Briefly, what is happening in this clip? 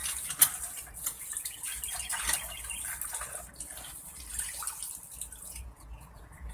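Water from a hand pump's spout trickling and splashing into a metal wok as hands wash in it, with small clicks and splashes throughout.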